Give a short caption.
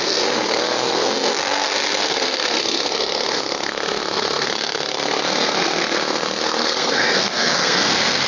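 Engines of several racing lawn mowers running hard, their pitch rising and falling as they rev up and down through the turns.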